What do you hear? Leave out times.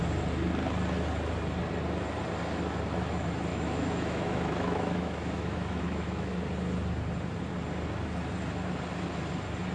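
Intensive-care transport helicopter running on its pad ahead of take-off.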